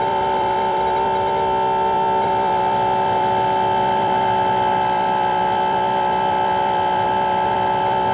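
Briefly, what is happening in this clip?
Electric motor and pusher propeller of an E-Do Model SkyEye RC plane in flight, heard from its onboard camera: a loud, steady whine holding one pitch.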